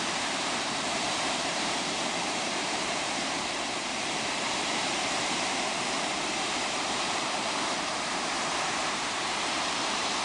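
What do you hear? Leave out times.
Ocean surf breaking and washing up a sandy beach.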